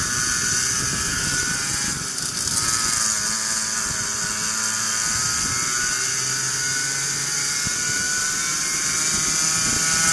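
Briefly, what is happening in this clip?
Racing kart engine at full race pace, its pitch dropping into the corners and climbing again out of them, several times over, with a steady high hiss over it.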